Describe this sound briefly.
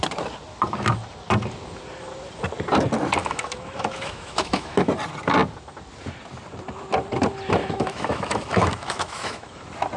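Waxed all-plastic beehive frames being lifted out of a cardboard box and set down, with brown packing paper rustling: irregular clacks, knocks and scrapes of plastic on plastic and cardboard, mixed with crinkling paper.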